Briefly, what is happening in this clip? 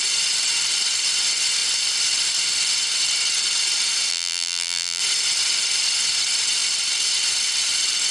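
Several mechanical wind-up alarm bells (Vintage Vanguard and Emdeko) ringing together while submerged in water, their fast strikes blurred into a steady, unbroken jangle of many high tones.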